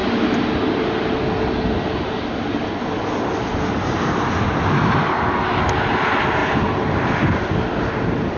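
Boeing 777-300ER's GE90 turbofan engines running at taxi power, a steady jet rush with a faint hum, growing louder and hissier for a few seconds past the middle. Wind buffets the microphone.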